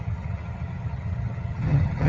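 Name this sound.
motorcycle engine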